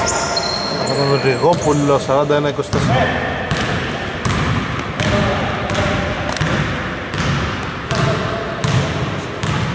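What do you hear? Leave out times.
Basketball game play on a hardwood court: the ball bouncing repeatedly, short high sneaker squeaks, and players' voices, all echoing in a large hall.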